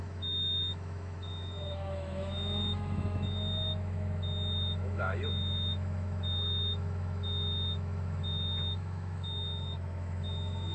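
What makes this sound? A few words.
excavator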